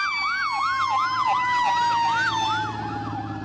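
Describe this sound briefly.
Emergency vehicle sirens sounding together.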